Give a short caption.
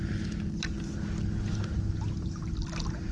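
Small knocks, clicks and water sounds around a fishing kayak over a steady low hum.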